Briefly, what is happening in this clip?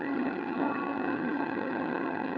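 Static from a Yaesu transceiver's speaker tuned to CB channel 4 (27.005 MHz).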